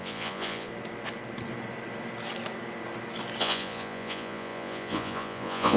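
Knife slicing an onion on a cutting board: a handful of irregular short cuts and taps, the loudest near the end.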